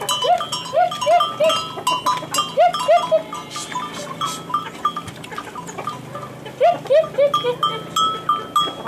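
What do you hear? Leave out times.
Small bells on sheep and goats clinking over and over as the flock walks.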